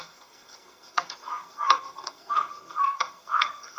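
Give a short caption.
Screwdriver turning a screw into a Singer sewing machine's top cover: a few sharp clicks.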